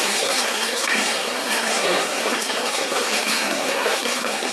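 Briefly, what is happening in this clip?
Small wheels of a Razor kick scooter and a toddler's ride-on toy rolling over hard tile and wood floors: a steady rolling rumble with a few sharp clacks and knocks.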